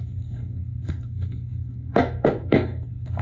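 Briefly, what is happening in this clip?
Tarot cards being handled: short rustles and sharp taps as cards are shuffled and set down on a table.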